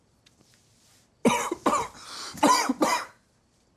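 A man coughing on a drag of cigarette smoke: a short fit of about four hacking coughs starting about one and a half seconds in, the sign of an inexperienced smoker choking on the smoke.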